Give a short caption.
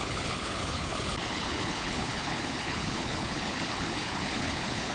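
Niagara Falls: the loud, steady rush of the falling water, an even noise with no breaks.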